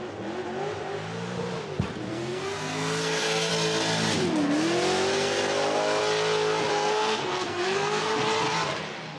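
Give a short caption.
A naturally aspirated LS7 V8 drift car revving hard and falling back over and over as it slides, with continuous tyre screech, in two loud passes. Two sharp exhaust pops stand out in the quieter stretch between them.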